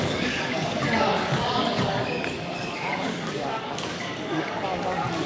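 Badminton rackets striking a shuttlecock in a rally: a series of sharp hits, over background chatter of voices echoing in a large indoor sports hall.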